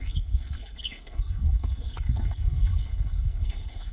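Wind buffeting the microphone in an uneven low rumble, with a few faint, short high chirps about a second in.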